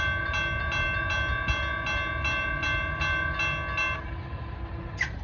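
Railroad crossing warning bell dinging about three times a second over a steady low rumble. It stops about four seconds in, as the crossing gates finish rising once the train has cleared.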